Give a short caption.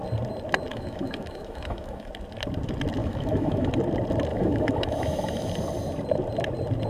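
Muffled underwater sound of a scuba diver breathing through a regulator.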